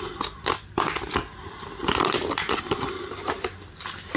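Thin paper instruction leaflet rustling and crinkling as it is handled, with several sharp clicks and a louder patch of rustling about two seconds in.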